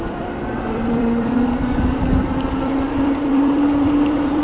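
HeyBike CityRun electric bike's motor whining under pedal assist level 4, its pitch climbing steadily as the bike accelerates. A low, gusty rumble of wind on the microphone runs underneath.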